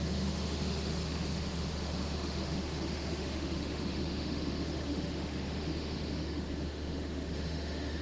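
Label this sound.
turboprop aircraft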